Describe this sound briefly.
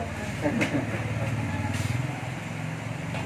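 Indistinct background voices over a low, steady hum, with a few faint clicks.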